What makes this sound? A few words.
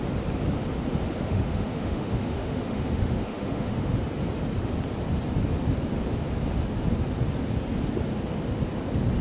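floodwater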